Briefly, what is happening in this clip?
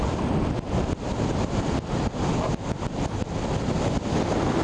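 Loud, gusty wind noise on the microphone of a camera mounted on a hang glider in flight, from the airflow past the glider.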